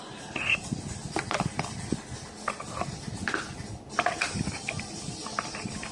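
Light plastic clicks and knocks as a small electric food chopper is assembled: the blade unit set into its plastic bowl, then the lid and motor top fitted on. The sound stops abruptly near the end.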